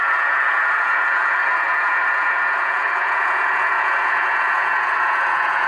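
ESU LokSound V4 sound decoder in a model Class 22 diesel locomotive playing its diesel engine sound through the model's small loudspeaker: a steady engine sound with no deep bass.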